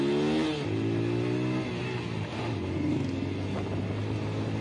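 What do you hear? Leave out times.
Single-cylinder motorcycle engine pulling away.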